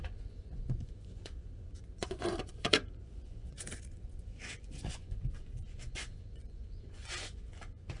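A plate set down and shifted on a concrete floor, with a series of short clicks and scrapes, the loudest a little under halfway through, along with shoes scuffing on the concrete.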